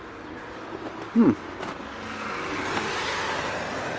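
A road vehicle passing by: a rush of tyre and engine noise that swells through the second half and eases off near the end.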